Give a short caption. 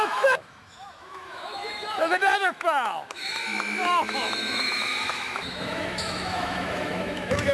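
Indoor basketball game in a gym: overlapping crowd and bench voices with a basketball bouncing on the hardwood floor, echoing in the hall.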